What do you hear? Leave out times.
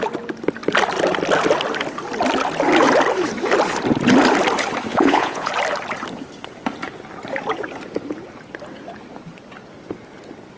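Water sloshing and splashing close by in irregular bursts as a float tube is paddled through the river.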